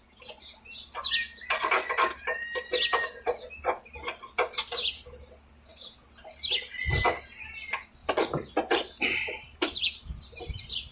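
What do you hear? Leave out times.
Small birds chirping and calling on and off throughout, with scattered sharp clicks and knocks from hand work on a riding mower's engine.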